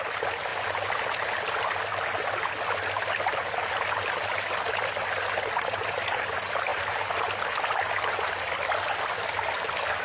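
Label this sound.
aquarium water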